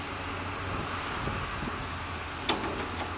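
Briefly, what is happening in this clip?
Diesel engines of several crawler excavators, Hyundai R220LC-9S machines among them, running steadily while digging, with a few sharp knocks from the working machines.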